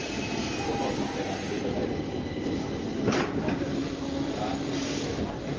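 Stockholm Metro C6 subway car in motion, heard from inside: a steady rumble and rattle of wheels on the track, with a sharp click about halfway through and a faint low hum in the second half.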